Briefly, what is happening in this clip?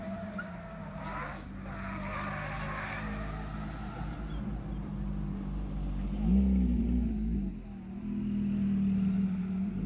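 Ferrari V8 sports cars lapping a tight circuit, their engines revving up and easing off through the corners.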